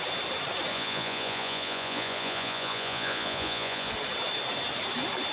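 Shallow stream flowing over rocks: a steady rush and babble of running water.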